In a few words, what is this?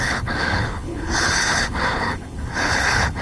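breathing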